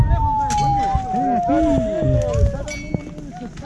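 Untranscribed voices of people in the scrub, with low thumps and rustling of movement through brush, loudest at the start. Over them a long steady tone slides slowly down in pitch and stops a little before three seconds in.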